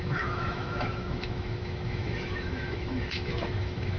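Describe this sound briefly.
A few light, sharp clicks and rustles of plastic wiring-harness connectors and wires being handled.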